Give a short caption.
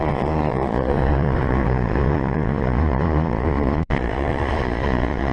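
Turboprop transport aircraft engines running, a steady loud drone with a low hum, broken off abruptly by a few edit cuts.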